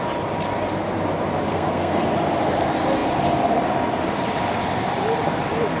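A city bus driving past close by, its engine and tyres growing louder through the middle and then easing off, over steady street noise and people talking.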